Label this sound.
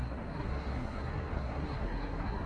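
cricket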